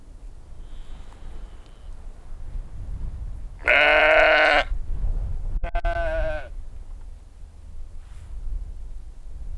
hupperdange, sheep pasture
On a windy hill. A big group of sheeps baaing to the stranger at the road.
Hupperdange, Schafweide
Auf einem windigen Hügel. Eine große Gruppe von Schafen blökt den Fremden auf der Straße an.
Hupperdange, pâture de moutons
Sur une colline dans le vent. Un grand troupeau de moutons bêlant à un étranger sur la route.
Heinerscheid, Luxembourg, 13 September 2011, 17:30